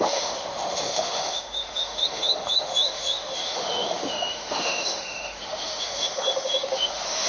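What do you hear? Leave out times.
A bird calling.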